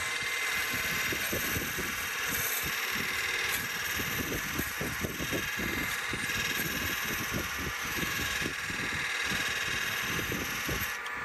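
Wood lathe running with a turning tool cutting a spinning purpleheart blank: a dense, scratchy shaving noise with an uneven crackle over the motor's steady run. The cutting stops near the end as the tool comes off, leaving the lathe running.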